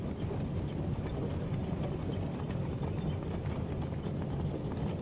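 Horse-drawn cart running over wet sand: a steady rumbling rattle of the cart, with horses' hoofbeats mixed in.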